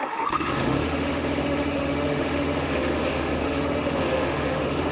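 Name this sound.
excavator engine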